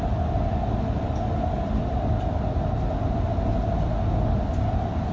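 Doha Metro train running along its track, heard from inside the front of the car: a steady rumble with a constant mid-pitched hum.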